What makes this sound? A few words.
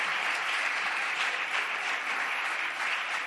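applause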